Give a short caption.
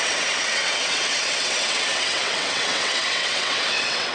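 Double-stack intermodal freight train's well cars rolling past on steel wheels, with a steady rumble and a high screech that rises and fades at times.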